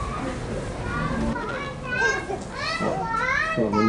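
Children's voices: high-pitched calling and chattering that starts faint and grows louder and more frequent from about halfway in, the pitch swooping up and down.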